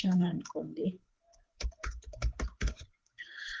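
Typing on a computer keyboard: a quick run of keystrokes lasting about a second, near the middle.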